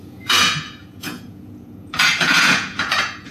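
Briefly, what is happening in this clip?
Glass and kitchenware being handled.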